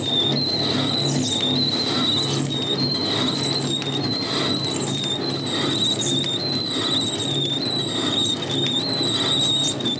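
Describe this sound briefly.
Mini flow-wrap packing machine running while wrapping candies. A steady high-pitched whine runs over a low hum.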